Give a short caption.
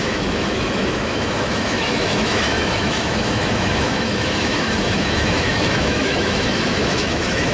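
Freight train of tank cars rolling past close by: a steady rumble and clatter of steel wheels on the rails, with brief high wheel squeals a few times.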